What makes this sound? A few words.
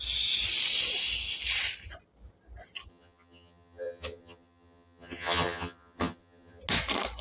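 soda bottle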